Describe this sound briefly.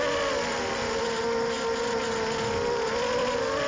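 Brushless motors and propellers of an FPV racing quadcopter, heard through its onboard camera: a loud, steady buzzing whine whose pitch wavers and dips briefly a few times as the throttle is eased and opened again.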